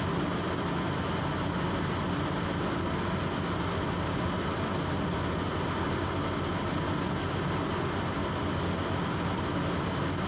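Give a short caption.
Boat's engine running with a steady, unbroken drone.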